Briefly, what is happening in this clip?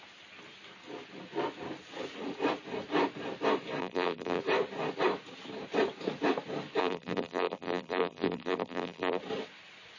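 Hand saw cutting through a thin plywood sheet, rhythmic push-and-pull strokes of the teeth rasping through the wood.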